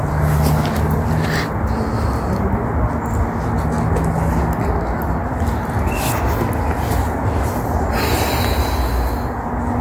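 Steady low rumble of wind and handling noise on a phone microphone carried by someone walking, with a few faint clicks.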